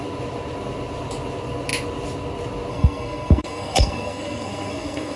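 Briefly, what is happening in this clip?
Preform heating oven of a PET bottle blow-moulding machine running with a steady hum, broken by a few sharp mechanical knocks.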